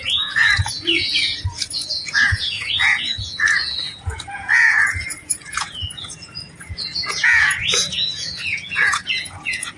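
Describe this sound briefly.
Small birds chirping over and over in short calls.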